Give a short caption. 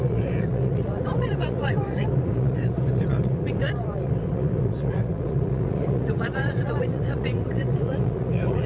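Steady low drone of a jet airliner's cabin in flight, with engine and air noise unchanging throughout.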